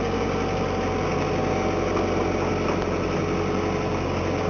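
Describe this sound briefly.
Vermeer SC60TX stump grinder's engine running steadily while the tracked machine is driven and turned by remote control.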